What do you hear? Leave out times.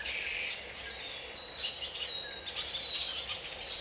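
Wild birds calling: short chirps that slide downward, repeated over and over, over a denser background of other bird calls.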